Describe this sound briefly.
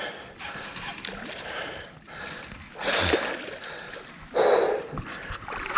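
Irregular water splashing and gurgling, mixed with a person's heavy, gasping breaths, as a large wels catfish is played close in.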